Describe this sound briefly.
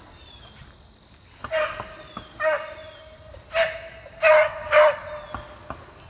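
Beagle hound baying while running a rabbit.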